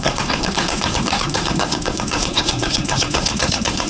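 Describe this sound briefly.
A deck of tarot cards being shuffled by hand.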